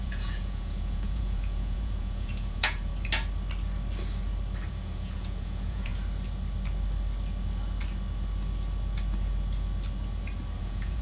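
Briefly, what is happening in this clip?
Close-miked eating by hand: small wet clicks of chewing and lip-smacking.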